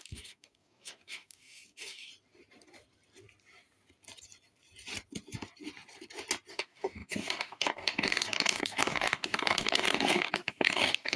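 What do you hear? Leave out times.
A cardboard shipping box and plastic-film sachets are being handled and pulled apart: irregular bursts of tearing, rustling and crinkling.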